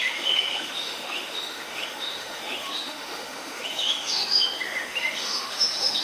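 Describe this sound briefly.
A chorus of small songbirds chirping and singing, many short quick notes overlapping, over a faint steady hiss of outdoor background noise.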